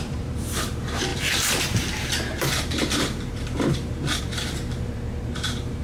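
Handling noise of a plastic side splitter being fitted under a car's side skirt: a scattered run of short knocks, scrapes and rustles as the part is pressed into place. The loudest comes about one and a half seconds in.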